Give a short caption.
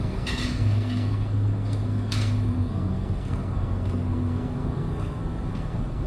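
Air bike's fan whooshing steadily as it is pedalled.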